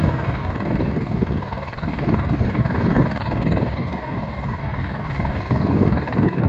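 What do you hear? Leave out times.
Light helicopter's rotor and engine running loud and steady as it flies in, hovers low and sets down, the low end pulsing unevenly throughout.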